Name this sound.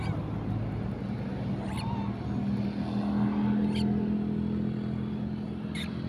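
vehicle engine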